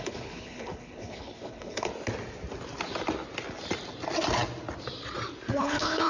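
Cardboard boxes and books being handled and unpacked: scattered taps, knocks and rustling of card and paper. Near the end a voice, likely a child's, starts a drawn-out call.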